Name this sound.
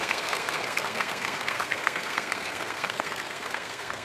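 crowd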